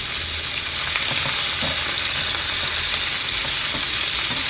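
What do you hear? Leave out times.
Thinly sliced beef sizzling steadily as it fries with garlic in oil in a nonstick frying pan. It is being stirred.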